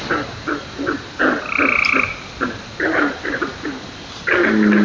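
Swamp frogs calling: a run of short croaks about three a second, with a steady higher note about two seconds in and a lower, held call setting in near the end.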